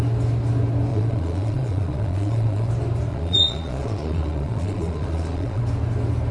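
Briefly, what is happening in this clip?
Hydraulic elevator car descending, heard inside the cab as a steady low hum with a faint rumble.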